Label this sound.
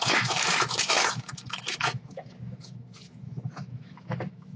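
card pack wrapper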